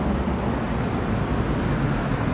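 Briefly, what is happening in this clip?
Street traffic.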